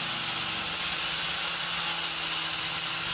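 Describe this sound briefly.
Electric angle grinder fitted with a felt buffing wheel, running steadily with a hiss as the pad polishes a plastic-encased amulet to a shine.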